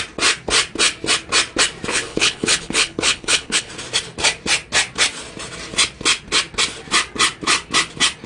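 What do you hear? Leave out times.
Hand sanding with a folded sheet of sandpaper.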